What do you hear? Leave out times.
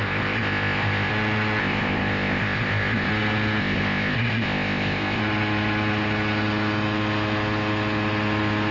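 Rans S-12 Airaile ultralight's engine and propeller running steadily at flying power, heard from inside the cockpit as a constant low drone with a rush of air.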